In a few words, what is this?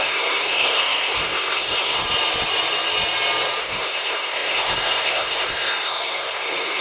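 mitre saw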